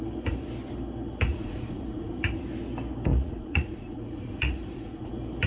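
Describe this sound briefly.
Wooden rolling pin rolling out pie dough on a wooden board.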